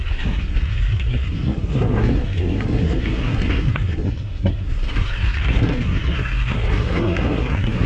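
Mountain bike tyres rolling over gravel, crunching and crackling, under a loud steady low rumble. The crunching gets harsher about halfway through as the bike moves onto looser gravel.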